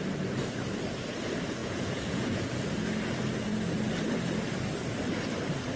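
Steady rush of flowing river water with a faint low hum underneath.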